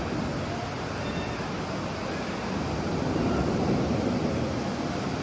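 Steady rushing noise with faint, brief voices in it.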